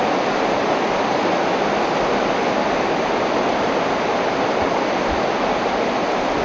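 Steady rush of a shallow river running over stones.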